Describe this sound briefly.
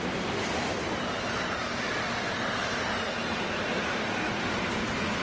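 Intermodal freight train passing close by, pulled by a class 193 Siemens Vectron electric locomotive: the wheels of its pocket wagons, many of them empty and some carrying truck trailers, roll and clatter over the rails.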